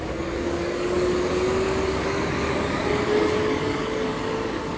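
Intercity coach bus engine running as the bus moves through, with a steady whine that rises slowly in pitch.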